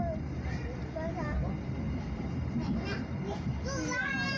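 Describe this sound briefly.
Steady low rumble of a passenger train running along the track, heard from inside the carriage.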